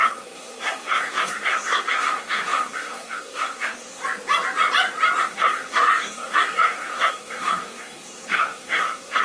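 Small Pomeranian dogs play-fighting, giving faint, quick strings of yaps and yips.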